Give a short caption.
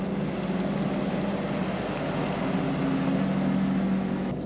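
Steady drone of boat engines over rushing water and wind noise.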